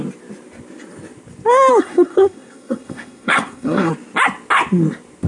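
Husky puppy vocalizing while play-fighting: one arching yelp about one and a half seconds in, two quick yips right after, then a string of short barks.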